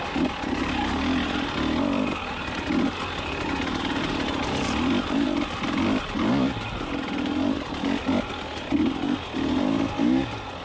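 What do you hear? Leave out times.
KTM 300XC two-stroke dirt bike engine being ridden over a trail, revving up and down in short irregular bursts as the throttle is worked.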